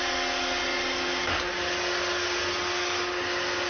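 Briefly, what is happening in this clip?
iRobot Roomba 650 robotic vacuum running, a steady whirr of its vacuum and brush motors with a hum.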